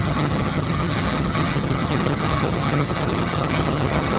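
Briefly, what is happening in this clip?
Wind rushing over the microphone and the running noise of a moving train, with a steady whine.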